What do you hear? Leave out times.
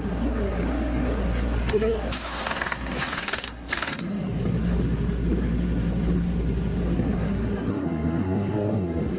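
Pneumatic impact wrenches fire in short bursts during a race-car tyre change, over a loud, steady low engine note.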